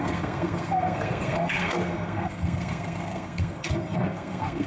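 Plastic TV casing and metal grille being handled and scrubbed in a steel basin of soapy water: wet sloshing with several sharp knocks of the parts against each other and the basin, and a short squeak about a second in.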